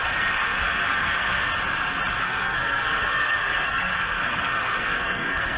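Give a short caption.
A model train running along the track, heard from a camera riding on it: a steady whirring rolling noise with a faint whine, and occasional faint clicks.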